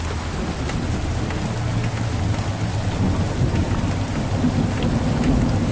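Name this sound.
rain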